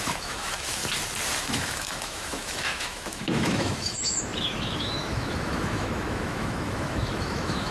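Light clicks and shuffling, then a single loud thump a little under halfway through, followed by steady outdoor ambience with a few bird chirps.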